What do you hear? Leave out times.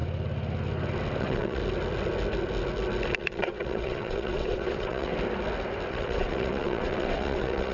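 Steady rushing wind and road noise on a bicycle-mounted camera riding a highway bridge shoulder, with cars and an SUV passing close alongside in the next lane.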